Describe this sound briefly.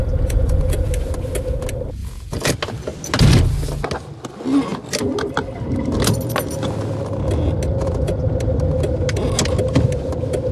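A car engine idles with a low rumble while the hazard-light relay ticks in a string of clicks.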